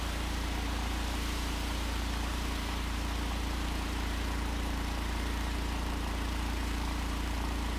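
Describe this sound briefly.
Honda GX690 V-twin petrol engine running steadily under load, driving a 30-litre-per-minute 3000 psi Interpump, with the constant hiss of the high-pressure water jet spraying onto concrete.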